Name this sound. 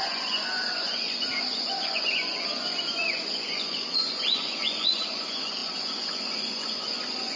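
rooster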